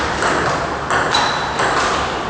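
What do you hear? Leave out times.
Table tennis ball clicking off paddles and the table in quick rallies, a string of sharp ticks.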